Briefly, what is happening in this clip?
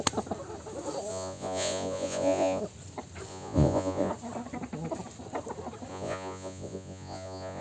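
A flock of chickens, hens and roosters, clucking on and off, with a few louder calls.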